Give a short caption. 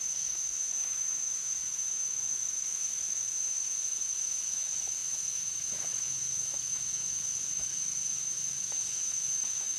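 Insects in the forest keeping up a steady, high-pitched drone on one pitch, over a faint hiss.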